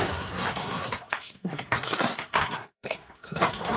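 Small plastic toys being handled and rummaged through by hand: a run of irregular clicks, taps and rustles, with a momentary dropout about three seconds in.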